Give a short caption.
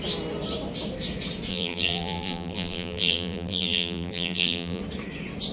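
Many birds chirping rapidly and densely in high-pitched short notes, with a few fainter, lower calls that slide in pitch.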